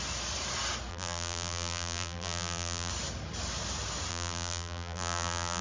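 Airbrush spraying paint with a steady hiss, cut off briefly four times about a second apart as the trigger is let go.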